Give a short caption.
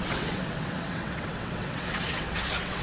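Several short bursts of rustling and brushing as a cat's fur rubs against the camera right at the microphone, over a faint low steady hum.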